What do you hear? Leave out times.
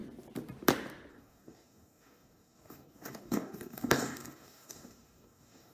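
A pointed poking tool punching holes through a paper template into the top of a cardboard box.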